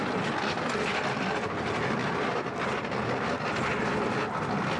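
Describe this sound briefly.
10¼-inch gauge steam train running steadily along the line, heard from the carriage right behind the locomotive: a continuous rumble and clatter of wheels on the rails.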